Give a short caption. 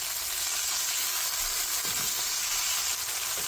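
Seasoned walleye fillets sizzling steadily in butter and avocado oil in a cast iron skillet, with a wooden spatula now and then knocking against the pan as the fillets are turned.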